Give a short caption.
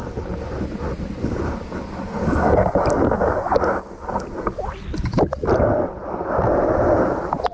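Water churning around an action camera held underwater, heard through its housing as a muffled, low rumble. Scattered sharp clicks and knocks run through it.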